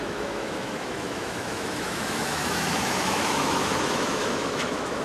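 Street traffic: cars passing on a wet road, a steady hiss of tyres on wet asphalt that swells a little about two and a half to three and a half seconds in.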